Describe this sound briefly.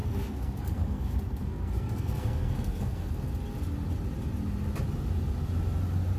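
Air-cooled flat-four engine of a VW Type 2 single cab pickup running steadily under load while driving, with road noise.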